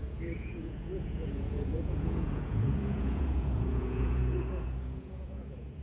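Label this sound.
insects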